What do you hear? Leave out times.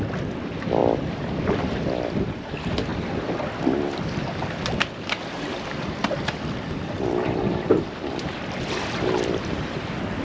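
Wind buffeting the microphone and sea noise around a small boat, with a few brief faint grunts from a freshly landed John Dory and occasional clicks and knocks of handling.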